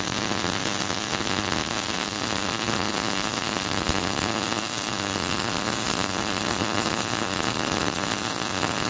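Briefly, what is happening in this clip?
Electric welding arc burning steadily, a continuous buzzing hiss as a seam is welded on a steel-pipe stove body.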